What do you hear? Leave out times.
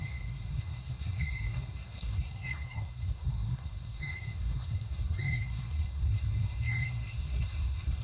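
Outdoor ambience: a steady low rumble of wind on the microphone.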